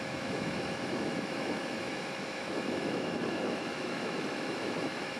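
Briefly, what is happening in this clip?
Engine of the slow-moving vehicle carrying the recorder, running steadily, with a thin steady whine over a low drone.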